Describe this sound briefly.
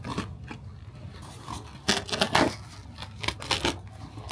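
Hand work on a car seat's upholstery: a run of sharp clicks and short noisy strokes.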